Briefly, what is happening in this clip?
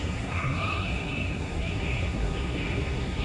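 Birds chirping and calling over a steady background hiss.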